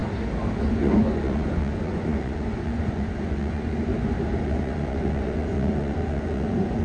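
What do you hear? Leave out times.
Keikyu 600 series electric train heard from inside the passenger car while running: a steady rumbling hum with a whine slowly falling in pitch as the train slows, and a few knocks from the wheels over rail joints.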